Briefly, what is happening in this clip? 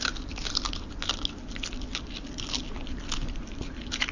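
Shiba Inu chewing a crunchy whole capelin fish treat: irregular sharp crunches as the fish breaks between its teeth, with short pauses in between.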